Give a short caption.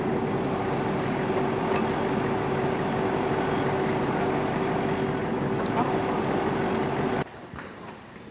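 Humvee's diesel V8 engine running steadily at idle, a constant hum with a steady whine through it.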